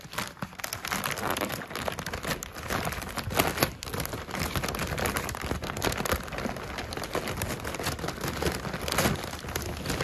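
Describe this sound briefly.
Wrapping paper crinkling and crackling as hands pull open a gift-wrapped package.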